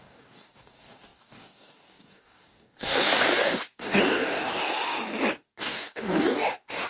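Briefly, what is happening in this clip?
A person with a congested, snotty head cold blowing their nose forcefully.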